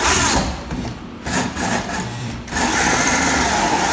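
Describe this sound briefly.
Corded drill driving a 6-inch hole saw into a school bus roof.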